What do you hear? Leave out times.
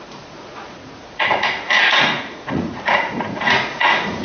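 Hand-tool work: a few knocks.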